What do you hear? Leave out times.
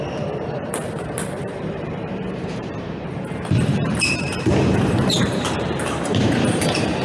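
Table tennis rally: the ball clicks sharply off the bats and the table, some clicks with a short ring.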